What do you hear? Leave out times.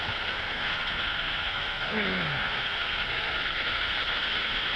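Creek water rushing steadily over a small rocky cascade.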